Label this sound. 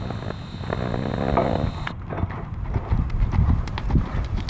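horse hooves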